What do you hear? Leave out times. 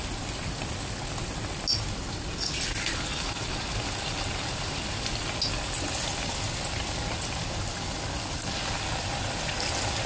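Batter-coated quail eggs frying in shallow hot oil in a frying pan: a steady sizzle with scattered sharp pops and crackles.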